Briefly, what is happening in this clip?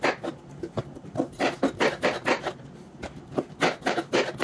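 Kitchen knife chopping a crisp Asian pear on a plastic cutting board.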